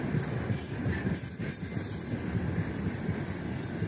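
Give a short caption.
Heavy freight train's tank cars and gondola wagons rolling past at close range. Steel wheels rumble on the rails and knock in an uneven clatter over the rail joints.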